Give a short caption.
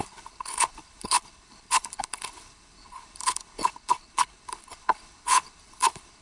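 Kitchen knife chopping fresh herbs on a wooden cutting board.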